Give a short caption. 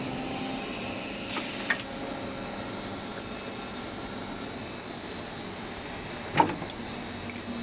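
Blow molding machine making plastic sea balls (ball-pit balls), running with a steady mechanical hum.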